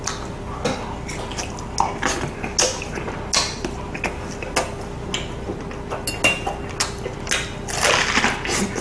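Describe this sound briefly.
Close-miked eating sounds: chewing on grilled pork belly and raw onion, with many sharp clicks of chopsticks against bowls and plates.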